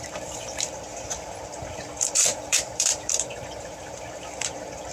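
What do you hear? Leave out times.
Duct tape being pulled off the roll and pressed down onto a plastic tote.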